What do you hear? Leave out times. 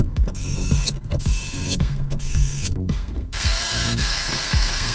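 Cordless electric screwdriver turning screws in a plastic stereo chassis: several short spurts of the motor.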